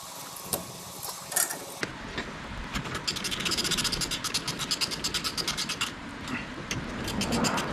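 Hand ratchet clicking in long, rapid runs, starting about one and a half seconds in, as the 10 mm bolts holding a rear brake caliper are run in.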